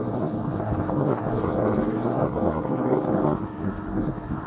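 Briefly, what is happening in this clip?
Wind buffeting the microphone and tyre rumble from an electric bicycle riding over a cracked concrete sidewalk, with irregular knocks as the wheels cross cracks and slab joints.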